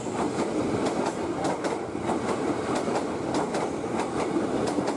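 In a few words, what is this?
train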